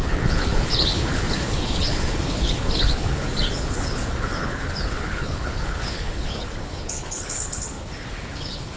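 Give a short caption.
Wild birds chirping and calling.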